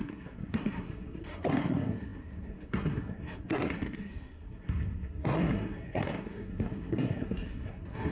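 Padel rally: the ball struck back and forth with solid padel rackets, a sharp pop about every second, with fainter knocks of the ball bouncing in between.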